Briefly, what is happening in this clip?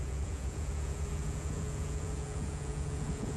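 Truck engine running, heard from inside the cab while driving.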